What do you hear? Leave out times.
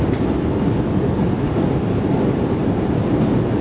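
Steady rumble on a moving escalator in a rock-cavern metro station.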